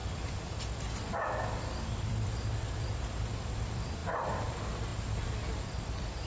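A dog barking twice, single short barks about three seconds apart, over a steady low hum.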